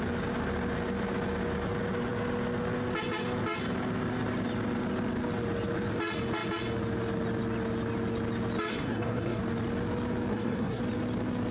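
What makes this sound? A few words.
diesel engine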